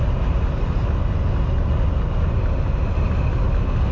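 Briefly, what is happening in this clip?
Volvo semi-truck at highway cruising speed heard from inside the cab: a steady, deep drone of engine and road noise that does not change.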